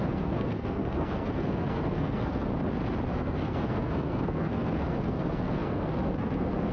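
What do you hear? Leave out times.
Steady wind rush buffeting a camera mounted on a fire engine's front bumper at highway speed, mixed with the truck's tyre and road noise.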